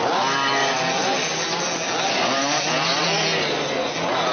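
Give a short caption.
Several 1/5-scale gas RC trucks' small two-stroke engines racing, their pitch rising and falling again and again as the throttles open and close, with several engines overlapping.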